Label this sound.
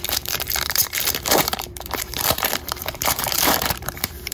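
card pack wrapper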